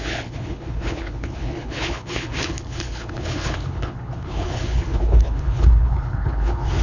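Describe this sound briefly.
A rolled diamond-painting canvas, paper with a plastic cover film, being handled and rolled back on itself to flatten it.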